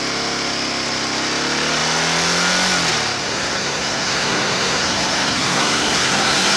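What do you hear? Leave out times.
Motorcycle riding at speed.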